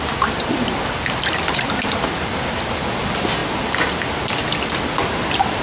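Shetland sheepdog's paws and claws tapping and scraping on a plastic tray as it paws at a frog: scattered light clicks that come in two flurries, about a second in and again about three and a half seconds in.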